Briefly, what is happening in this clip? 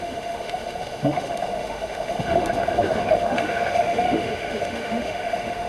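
Muffled underwater ambience picked up by a diving camera: a wash of water noise and bubbling over a steady hum.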